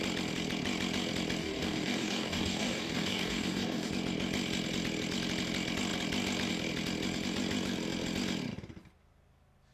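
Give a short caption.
A Stihl MS 661 chainsaw with a 24-inch bar cuts through wood slabs at full throttle.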